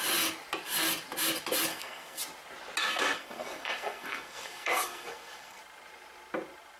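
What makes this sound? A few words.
sanding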